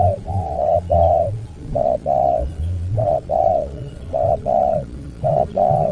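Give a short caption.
Spotted doves (tekukur) cooing.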